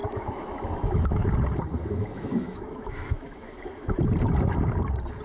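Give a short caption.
Scuba regulator breathing heard underwater.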